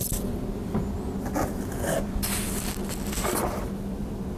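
Several short rustles and scuffs, spaced about a second apart, from a T-shirt and box packaging being handled and moved about.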